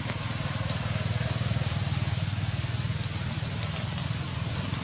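Low, steady hum of a motor vehicle's engine running, slowly getting louder, over a steady hiss.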